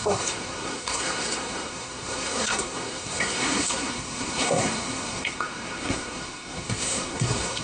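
Slow footsteps and scuffs on a hard floor, with scattered clicks and taps at uneven intervals over a steady background hiss.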